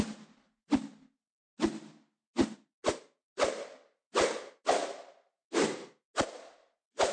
Combat Whoosh 2021
bamboo, combat, stick, fight, whoosh, woosh, attack